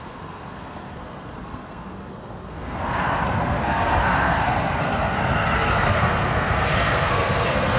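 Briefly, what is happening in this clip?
Jet airliner noise dying away after a low pass overhead.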